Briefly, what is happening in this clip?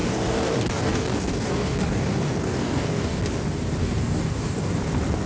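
Racing V8, a GM 5.3-litre LS (LM7) swapped into the car, running hard on track. Its pitch climbs slowly through each gear and drops back, over and over, under a steady rush of wind and road noise on the roof-mounted camera.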